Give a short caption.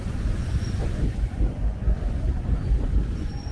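Steady low rumble of road traffic, with no single sound standing out.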